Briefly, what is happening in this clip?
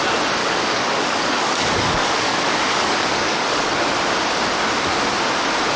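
Steady rush of a mountain stream's rapids.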